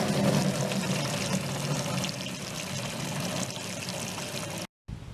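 Water running from an outdoor tap through a hose connector into the neck of a plastic water container as it fills: a steady rush and gurgle that cuts off suddenly near the end.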